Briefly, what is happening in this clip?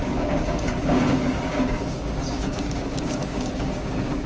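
Heavy knife cutting through seer fish steaks on a wooden chopping block, with repeated knocks of the blade, over a steady loud rumble.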